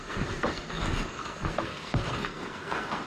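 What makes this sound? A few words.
bridge deck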